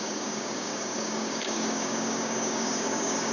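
A car picking up speed at low speed, heard from inside: steady engine hum and road noise, with a steady high-pitched whine over it. A single sharp click comes a little before halfway.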